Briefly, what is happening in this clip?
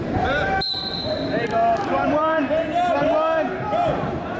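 Several people talking and calling out in a large echoing gym.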